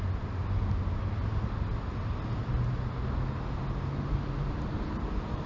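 Wind on the microphone: a steady low rumble that rises and falls slightly in loudness.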